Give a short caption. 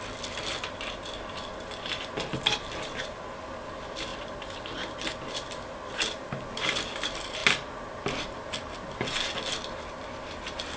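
Plastic drinking straws and metal paper clips being handled as paper clips are pushed into the straw ends: scattered light clicks, taps and rustles.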